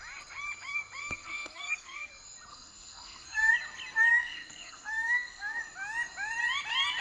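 Male Raggiana birds of paradise calling at a display site: a fast series of loud, repeated rising calls, about two or three a second. Several birds overlap and the chorus grows louder near the end.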